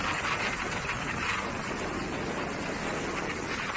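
Heavy rain pouring down on a street and roofs, a loud, steady hiss, with wind buffeting the microphone.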